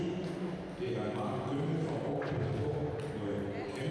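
Steady chatter of voices filling a large sports hall, with a few sharp clicks of a table tennis ball being hit during a rally.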